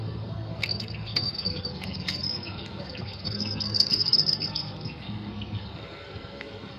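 Insects and birds chirping in a high, buzzy trill that swells about three and a half to four and a half seconds in. A few sharp clicks come in the first half.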